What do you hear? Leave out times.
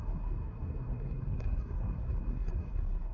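A car driving along the road: a steady low rumble of tyres and engine.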